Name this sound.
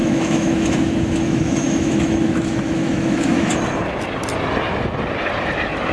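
jet engine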